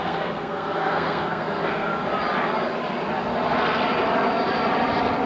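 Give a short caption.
A steady engine drone, even throughout, with a few faint gliding whistles over it.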